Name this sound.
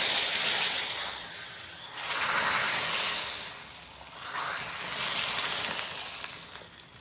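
sizzling oil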